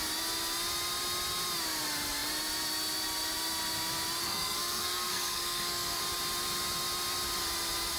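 GEPRC Cinelog35 FPV drone's brushless motors and propellers whining steadily in cruising flight, as picked up by the camera mounted on the drone. The pitch dips briefly about two seconds in, then holds level.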